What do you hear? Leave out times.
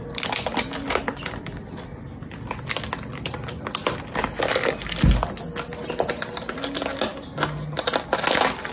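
Clear plastic packaging crinkling and crackling irregularly as hands peel and pull it off a new A5 ring binder.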